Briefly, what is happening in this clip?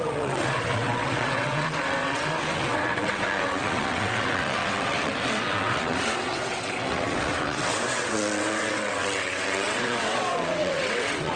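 Several banger racing cars' engines revving hard and rising and falling in pitch as they race, with tyres squealing and skidding on the track.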